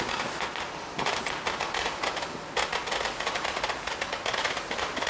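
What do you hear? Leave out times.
Roman candle bundle battery (Röder 'Römisches Lichterbündel Pink', a 300-shot pink-star cake) firing a rapid, continuous stream of small launch pops as it shoots pink stars skyward.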